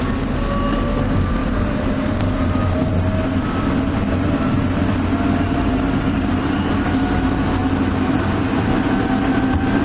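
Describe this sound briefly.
Odakyu 2000 series electric train heard from inside motor car DeHa 2407: traction motor whine rising slowly in pitch as the train gathers speed, over a steady rumble of wheels on rail.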